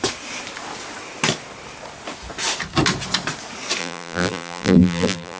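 Scattered wooden knocks and clatters of cupboards and drawers being handled, with a heavier thump about four and a half seconds in.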